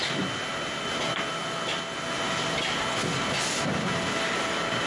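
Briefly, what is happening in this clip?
Steady noise of woodworking machinery and its dust extraction running, with a couple of faint steady whines and frequent sharp clacks as particleboard strips are fed through the machine.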